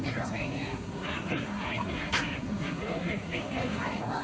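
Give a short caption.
Indistinct chatter of many passengers crowded together in an airliner aisle, over a steady low hum.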